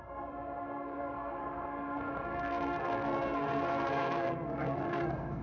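A diesel freight locomotive's air horn sounds one long, steady chord as the train approaches, growing louder. The low rumble of the locomotive and its wheels builds through the second half.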